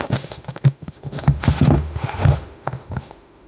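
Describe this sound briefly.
Handling noise from a tablet close to its microphone.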